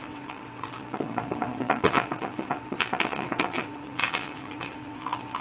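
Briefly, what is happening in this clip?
Siberian husky puppy licking and nosing at food on a plastic bucket lid: irregular clicks and taps of teeth, tongue and muzzle on the plastic, coming in scattered clusters.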